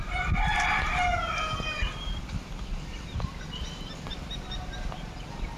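A rooster crowing once, a call of about two seconds that slides down in pitch at its end, over a few low thumps. Faint short chirps of small birds follow.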